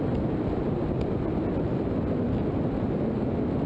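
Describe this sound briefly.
Offshore powerboat running at speed on open water: a loud, steady rush of wind buffeting the deck-mounted camera, mixed with engine and hull-on-water noise.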